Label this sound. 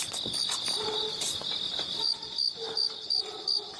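cricket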